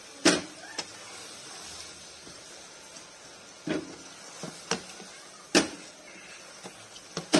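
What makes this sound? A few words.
spatula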